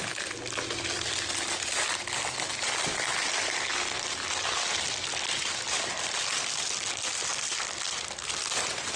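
A clear plastic bag crinkling and crackling as it is pulled open and handled around a plastic drink bottle. There is a single sharp click near the end.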